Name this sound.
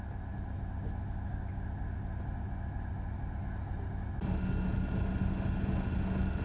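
diesel locomotive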